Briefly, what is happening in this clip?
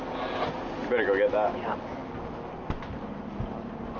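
Volvo Penta marine diesel starting up and running steadily.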